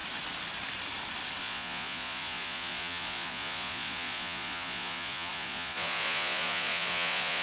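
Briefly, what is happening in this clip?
Whole chicken deep-frying in hot oil in a wok.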